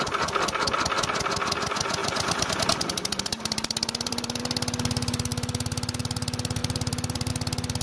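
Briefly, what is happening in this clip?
Predator 301cc single-cylinder engine on a walk-behind leaf blower, just pull-started cold on full choke, running.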